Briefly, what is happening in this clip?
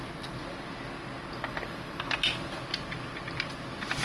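Scattered clicks and small plastic knocks as a USB cable is pulled from a USB power meter and a red USB cable's plug is handled and pushed into it, with the cable rattling against the desk.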